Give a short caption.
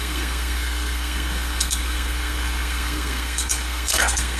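Computer mouse clicking over near silence: a few faint single clicks.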